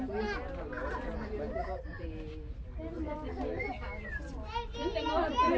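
Several voices talking and calling over one another, high-pitched ones among them, with one high gliding call about three and a half seconds in and the loudest burst of voices near the end. A low steady hum runs underneath.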